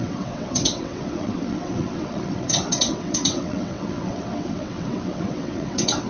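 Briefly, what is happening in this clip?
Computer mouse button clicking: seven short, sharp clicks spaced unevenly, each a quick double tick, over a faint steady background hum.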